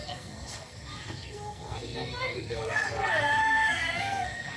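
A rooster crowing once, a long held call that starts about two and a half seconds in and lasts about a second and a half.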